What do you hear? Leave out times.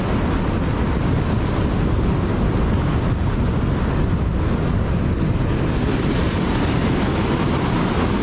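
Surf breaking and washing up a sand beach, with wind buffeting the microphone in a steady low rumble.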